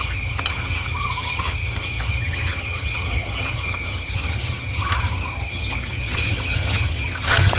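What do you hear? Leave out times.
Outdoor ambience with birds chirping, a steady high thin whine, and scattered rustles and sharp clicks from walking through dry grass and mud.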